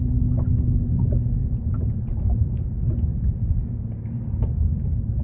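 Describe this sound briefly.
Electric bow-mounted trolling motor humming steadily.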